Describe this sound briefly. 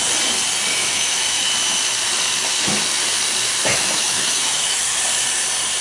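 Corded electric hair clippers running steadily, buzzing as they cut hair close over a comb and up the back of the head. A few short clicks come through.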